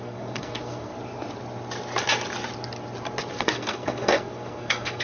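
Handling noises as folded paper pieces are gathered up off a wooden tabletop: scattered light rustles and small knocks, strongest around the middle and near the end, over a steady low hum.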